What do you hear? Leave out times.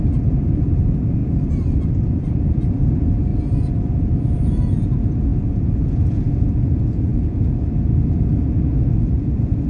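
Steady low rumble inside a jet airliner's cabin as the plane rolls along the ground, engines running.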